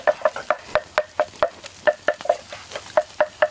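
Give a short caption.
A utensil working in a bowl.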